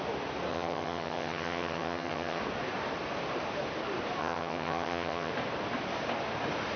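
Busy city street ambience: a steady wash of noise with indistinct voices of passers-by.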